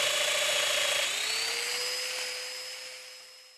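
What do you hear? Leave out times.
Festool Domino joiner spinning up and running.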